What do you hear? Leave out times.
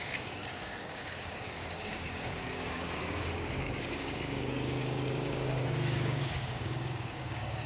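Small electric motor of a line-following toy excavator running as it drives along a drawn line.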